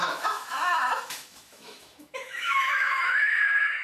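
A woman's high-pitched laughter: short breathy bursts in the first second, then a long squealing laugh from about halfway through.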